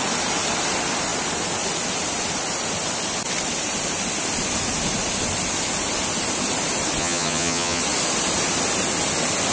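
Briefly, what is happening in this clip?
Waterfall and the cascading mountain stream below it rushing over rocks: a steady, loud wash of falling water.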